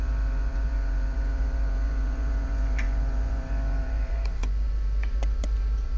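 Steady electrical mains hum, with a fainter higher hum that drops out about four seconds in. A handful of sharp computer-mouse clicks, most of them in the second half.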